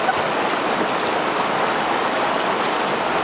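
Fast-flowing river rushing steadily over rocks and rapids, a constant even roar of water.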